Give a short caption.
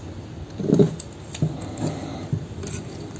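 Plastic parts of a small transforming robot toy being handled and pressed together as a shoulder piece is slid into its slot and pegged in: a scatter of light clicks and soft bumps.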